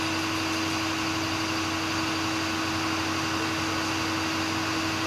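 Machinery running steadily: a constant hum with one strong, unwavering mid-pitched tone over an even hiss.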